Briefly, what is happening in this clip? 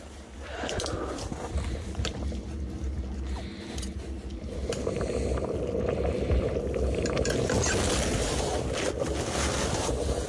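Cooking at a pot of hot stew: utensils clinking and scraping against the metal pot, the contents bubbling, and packaging crinkling, with scattered sharp knocks throughout.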